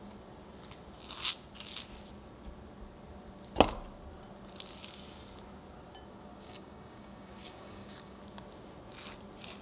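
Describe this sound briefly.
Buttered, green-coloured digestive biscuit crumbs being spooned into stainless steel ring molds and pressed down with a silicone spatula.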